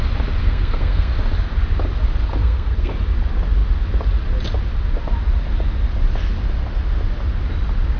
cologne, barbarossaplatz, verkehrszufluss neue weyerstrasse - cologne, barbarossaplatz, verkehrszufluss neue weyerstrasse 02
strassen- und bahnverkehr am stärksten befahrenen platz von köln - aufnahme: nachmittags
soundmap nrw: